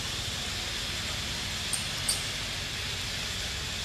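Outdoor background: a steady hiss over a low rumble, with two short high chirps about two seconds in.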